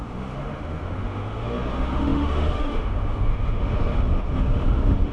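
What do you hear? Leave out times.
Motorcycle engine accelerating from low speed in traffic.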